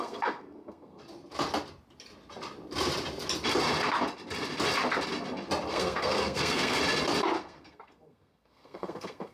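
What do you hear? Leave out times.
Foosball game in play: the ball and the plastic players knocking against the wooden table, and the metal rods clattering as they are slid and spun. The knocking comes in busy spells.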